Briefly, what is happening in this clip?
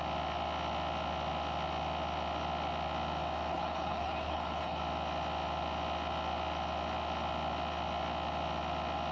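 Rooftop package air-conditioning unit running steadily: a continuous hum of the condenser fan and compressor, with air blowing through the condenser coil. The unit, just repaired, is running normally and cooling well.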